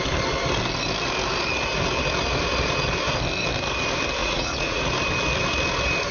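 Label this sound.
hand mixer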